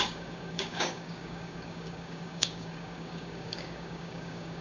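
Hands handling yarn and a crocheted piece: a few short rustles and soft knocks, with one sharp click about two and a half seconds in, over a low steady hum.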